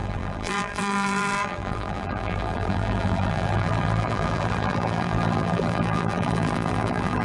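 A truck horn sounds twice, a short toot and then a longer blast, about a second in. Under and after it a heavy truck engine runs with a low steady rumble.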